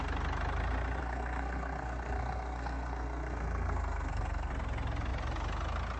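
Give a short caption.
Ford 5000 tractor's four-cylinder diesel engine running as the tractor is driven.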